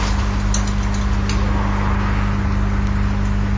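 A steady low hum, with two light clicks about a second and a second in.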